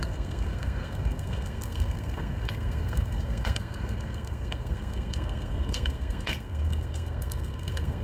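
Sharp knocks or strikes at irregular intervals, a second or a few seconds apart, over a steady low rumble; the loudest knock comes about two-thirds of the way through.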